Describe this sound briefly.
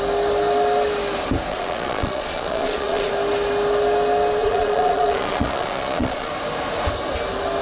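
Vacuum cleaner running with a steady whine that wavers slightly in pitch.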